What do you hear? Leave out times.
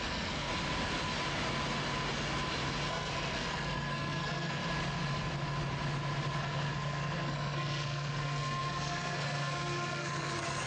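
Diesel freight locomotive running through at speed with a train of box wagons.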